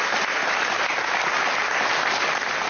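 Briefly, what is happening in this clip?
Studio audience applauding, steady clapping.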